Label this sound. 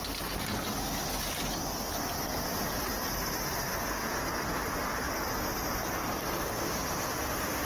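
cat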